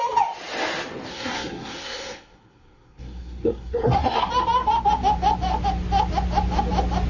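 Baby laughing: a long run of quick, high-pitched laughing bursts, about five a second, over a steady low hum. Before it, a shorter stretch of baby laughter and a noisy rush that cuts off about two and a half seconds in.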